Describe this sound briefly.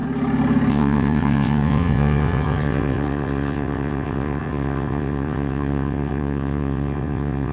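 Turbocharged engine of a Swedish car just cold-started, idling steadily.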